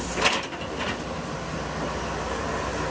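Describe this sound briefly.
Caterpillar 312 excavator's diesel engine running steadily under hydraulic load while the bucket digs soil.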